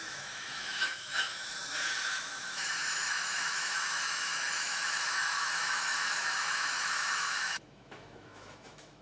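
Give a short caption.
Dental suction hissing steadily.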